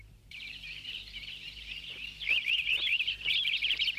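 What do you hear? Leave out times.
Birds chirping.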